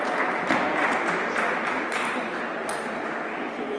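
Table tennis rally: the ball clicks sharply off rackets and table about every half second to second, over crowd noise and murmur that slowly dies down.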